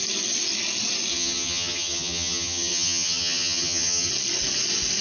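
Bacon-wrapped chicken fillet pieces sizzling steadily in a frying pan.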